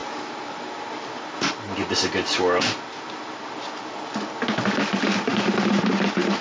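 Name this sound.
plastic container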